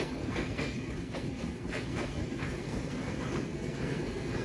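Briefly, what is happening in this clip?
Bangladesh Railway passenger coaches rolling past close by, a steady loud rumble of steel wheels on rail with a constant clickety-clack of the wheels crossing rail joints.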